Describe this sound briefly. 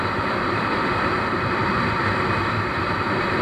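Motorcycle running at a steady cruising speed, its engine note mixed with the rush of wind and road noise.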